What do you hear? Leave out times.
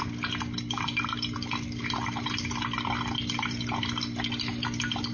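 Water trickling and dripping from the brew funnel of a BUNN Speed Brew Elite (CSB2) coffee maker into its glass carafe, in many small irregular splashes. This is the surplus running out because the machine's hot-water tank is full.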